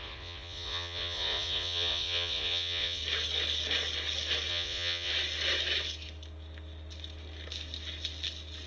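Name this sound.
bird feed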